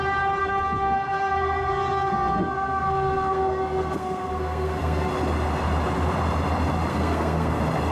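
Passenger train's horn sounding one long, steady note that stops about four seconds in, followed by the rumble of the train running past close by.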